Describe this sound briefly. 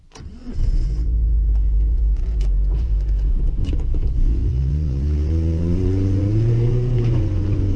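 1998 Chevrolet Tracker's engine heard from inside the cabin while driving, its pitch rising and falling as it revs up and eases off.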